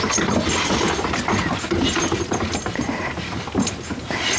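Boxer puppies and an adult boxer scrambling on a wooden deck: a scatter of quick, irregular paw taps and scuffs on the boards, mixed with brief puppy noises.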